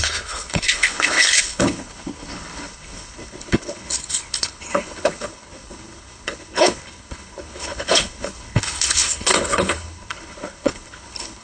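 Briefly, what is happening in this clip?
Marking out lines on wooden pieces at a workbench: short scratching strokes of the marking tool, with scattered clicks, knocks and small metallic clatter as tools and pieces are handled.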